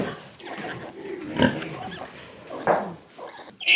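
Newborn piglets grunting and squeaking while they jostle at the sow's teats. Near the end a piglet, the noisy runt of the litter, lets out a loud, sustained high-pitched squeal.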